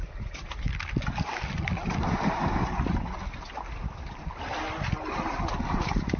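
Water rushing and splashing against a small fishing boat's hull at sea, over a low rumble, surging twice, about one and a half and four and a half seconds in.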